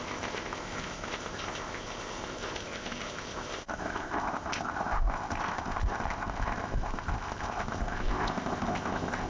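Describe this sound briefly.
Chicken, tomatoes and green chillies cooking in their own juices in a metal pot.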